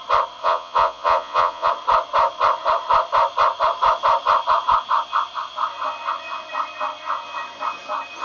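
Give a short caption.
Recorded steam locomotive chuffing from a Micro-Tsunami model-train sound decoder, played through a small 20 x 35 mm oval speaker in a lead sheet enclosure.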